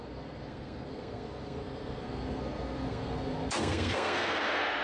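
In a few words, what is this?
gunshot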